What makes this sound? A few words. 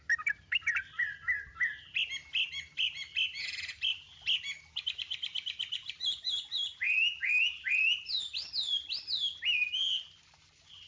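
songbird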